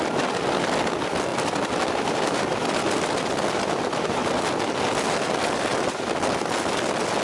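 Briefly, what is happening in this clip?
Steam-hauled passenger train running at speed, heard from a camcorder held out of a coach's droplight window: a steady rush of wind on the microphone over the train's running noise.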